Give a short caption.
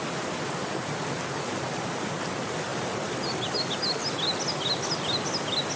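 Steady rushing of flowing river water.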